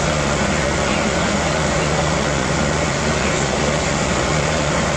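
A steady low hum with an even hiss over it, unchanging throughout, like a running fan or household appliance.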